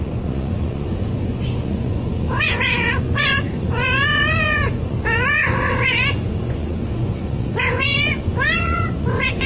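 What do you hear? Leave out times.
Domestic cat meowing over and over: short, high-pitched meows, often two or three close together.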